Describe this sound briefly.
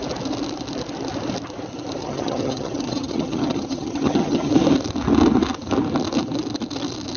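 Steady wind and road noise from a vehicle on the move.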